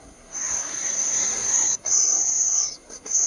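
Hazel grouse decoy whistle blown to lure grouse, imitating the bird's call. It gives a long thin, high-pitched whistle starting about half a second in, then shorter whistles that drop in pitch at the end, with a breathy hiss beneath.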